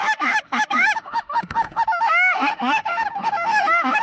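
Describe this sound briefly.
Several Canada goose calls blown at once by a team of callers: a constant run of overlapping honks and clucks with no break, the callers trading off so the sound never stops.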